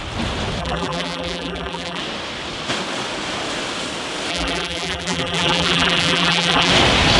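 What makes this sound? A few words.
wind and waves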